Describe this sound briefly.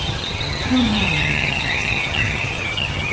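Small birds chirping and calling in quick, repeated high phrases.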